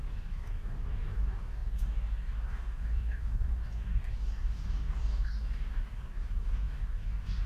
Mariánské Radčice, Tschechische Republik - under bridge, village ambience, water flow
listening to the village from below the bridge, light water flow (Sony PCM D50, Primo EM172)